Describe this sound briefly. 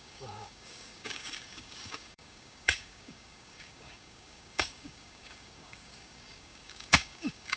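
Machete chopping into bamboo shoots at the base: a series of sharp, separate strikes at uneven intervals.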